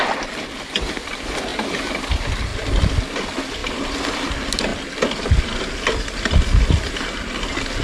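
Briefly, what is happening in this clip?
Mountain bike ridden fast down a dirt singletrack: the tyres rumble, the bike rattles with sharp knocks over bumps, and wind buffets the microphone.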